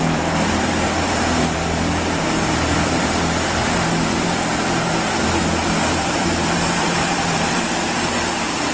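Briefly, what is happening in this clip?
Class 166 diesel multiple units running through the station, their underfloor diesel engines giving a loud, steady throb with a low engine note throughout.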